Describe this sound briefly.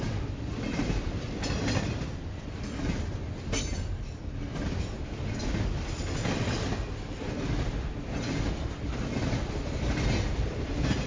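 Double-stack intermodal container cars rolling past close by: a steady rumble with frequent sharp clacks of the wheels over the rail joints.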